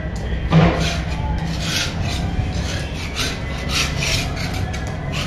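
Paint softened by chemical paint remover being scraped off a wall: repeated rasping scraping strokes, with a sharper knock about half a second in.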